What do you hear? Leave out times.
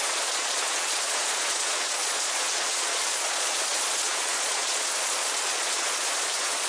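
Steady rain: a constant, dense patter of drops that holds even throughout, carried mostly in the high end with almost no low rumble.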